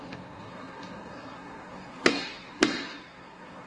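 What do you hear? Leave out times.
Hammer blows knocking at a stuck breather fitting on the underside of a 4WD's drivetrain, trying to drive it off. The strikes come at irregular intervals: several sharp, loud ones in quick groups and lighter taps in between, some with a short ring.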